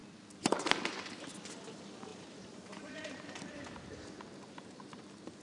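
A tennis serve struck with a sharp crack, followed about a second later by a louder cluster of ball impacts. A short voice call comes a couple of seconds after, over a hushed crowd.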